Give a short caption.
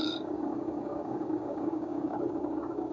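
Pedestal grinder's motor humming steadily while a square lathe tool bit is pressed against the spinning abrasive wheel in about a dozen passes, each a high-pitched grind with a ringing tone. The passes form the tool's front clearance face.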